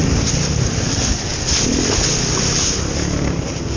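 Beta 300RR two-stroke dirt bike engine running as the bike is ridden over rough trail.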